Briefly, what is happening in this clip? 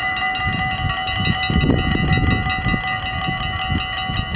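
Level-crossing warning bells ringing in fast, even strokes as the crossing's lights flash and its barriers lower for an approaching train.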